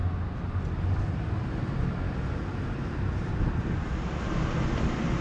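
A low, steady engine rumble.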